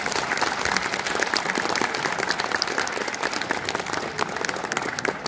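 Audience applauding at the end of a tune.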